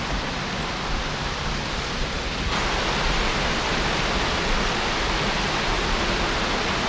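A rocky stream rushing over stone slabs and small cascades: a steady rush that grows louder and brighter about two and a half seconds in, with a low rumble underneath.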